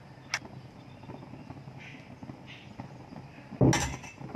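Kitchen clatter while frying: a small tap about half a second in, then a louder knock of a utensil or bowl against the frying pan about three and a half seconds in, with a faint hiss of hot oil between.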